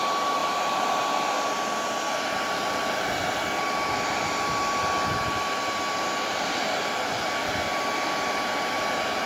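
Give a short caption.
Hair dryer running on its hottest, fastest setting.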